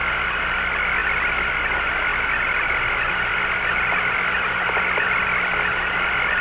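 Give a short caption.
Steady hiss of the Apollo 17 air-to-ground radio link, open between transmissions, with a faint steady high tone and a low hum under it.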